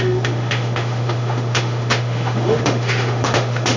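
Scattered light clicks and taps of a room full of seated children shifting about, with a few faint small voices and a steady low hum.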